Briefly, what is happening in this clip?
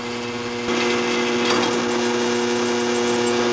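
Drill press motor running with a steady hum while its twist bit drills through stacked quarter-inch steel flat bar.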